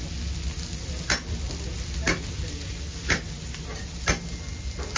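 Fish fillets sizzling steadily on a hot grill, with sharp metallic clicks about once a second as metal tongs and a knife handle the fillets.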